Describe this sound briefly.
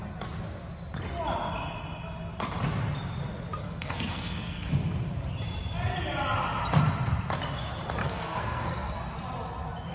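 Badminton rally: repeated sharp cracks of rackets striking the shuttlecock, with sneakers squeaking on the wooden court floor, all echoing in a large hall.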